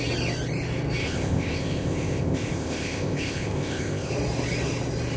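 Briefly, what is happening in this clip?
Steady drone inside a Class 170 Turbostar diesel multiple unit, from its underfloor diesel engines and running gear.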